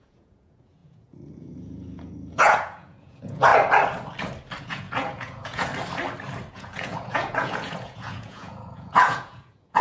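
Corgis growling and barking at each other in a squabble. A low growl starts about a second in, then a sharp bark, then a run of snarling barks and growls, with two more loud barks near the end.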